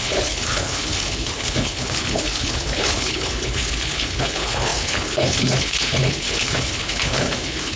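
Oil sizzling quietly with many small crackles under an egg and potato omelette frying in a pan. A few times, most clearly about two-thirds of the way in, a metal spatula scrapes as it lifts the omelette's edge to check whether the underside is done.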